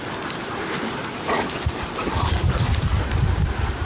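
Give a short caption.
Several dogs playing and running about on grass.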